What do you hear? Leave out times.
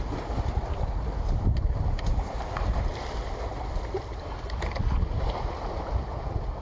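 Wind buffeting the microphone over the wash of sea water, a steady low rumble. Now and then small sharp knocks and rustles break through.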